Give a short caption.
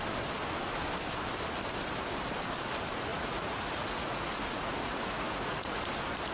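Steady rain falling, with scattered single drops ticking through it.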